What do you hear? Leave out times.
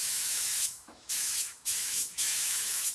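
Compressed-air paint spray gun hissing in bursts as paint is sprayed onto a car panel.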